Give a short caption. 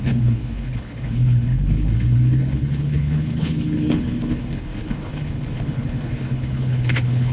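Off-road SUV engine running at low trail speed, heard from inside the cabin, with a steady low drone and revs rising and falling as it crawls over rough ground, along with a low rumble.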